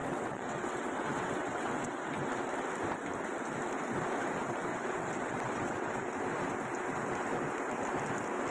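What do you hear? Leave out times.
Heavy downpour falling on a waterlogged road, a loud, steady hiss of rain.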